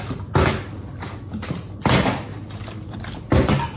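Plastic water bottle being flipped and landing on a countertop: three hard thuds about a second and a half apart.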